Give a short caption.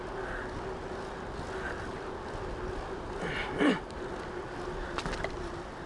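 Rad Rover electric fat-tyre bike rolling along a paved trail.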